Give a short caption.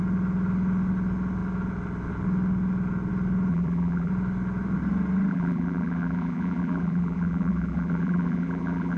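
2015 Chevrolet Camaro RS engine idling through its dual exhaust, heard from behind the car.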